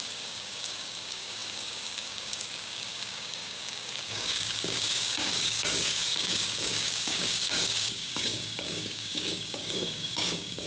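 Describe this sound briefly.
Potato cubes frying in oil in a steel kadai, sizzling steadily while a metal spatula scrapes and clicks against the pan as it stirs.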